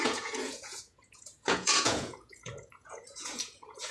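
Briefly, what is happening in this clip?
A steel ladle stirring curry in a metal pot, with several sharp clinks against the pot and stretches of scraping.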